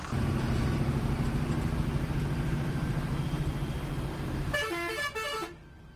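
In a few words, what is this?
bus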